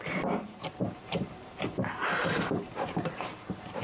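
Hands kneading a soft, rested chapati dough in a glass bowl: dull thumps, about two a second, as the dough is pressed and folded, with a longer rubbing sound about two seconds in.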